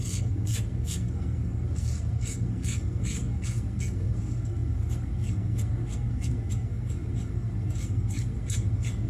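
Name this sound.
safety razor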